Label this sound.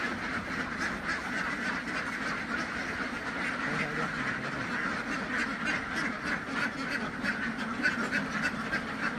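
duck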